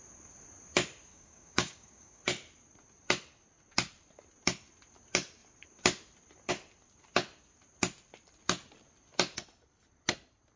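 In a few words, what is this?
machete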